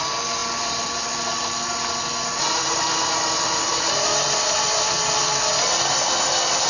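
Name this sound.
toy motor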